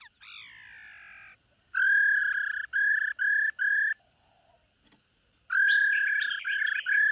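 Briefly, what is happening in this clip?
White-cheeked laughingthrush calling.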